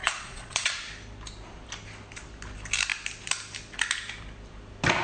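Kitchen scissors snipping through the hard shell of a cooked king crab leg: an irregular series of sharp cracking snaps, with a longer crunch near the end.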